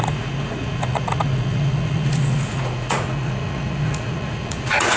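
The Tek RMD's rear tailpiece being slid out of its mount: a low steady groan of the bar sliding, a few light clicks, and a louder clatter about five seconds in.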